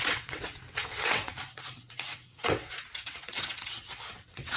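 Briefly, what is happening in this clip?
A foil Pokémon card booster pack being torn open and its wrapper crinkled in the hands: irregular rustles and tearing.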